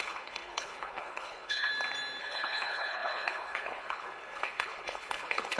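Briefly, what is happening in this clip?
Scattered claps and sharp knocks echoing in a large indoor speed-skating arena.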